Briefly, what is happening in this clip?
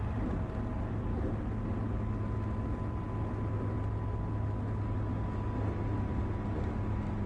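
Electric commuter train running along the track, heard from behind the driver's cab.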